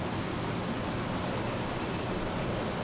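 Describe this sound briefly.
Hurricane Ida's wind and rain: a loud, steady rush of noise that swells a little at times, with wind hitting the microphone.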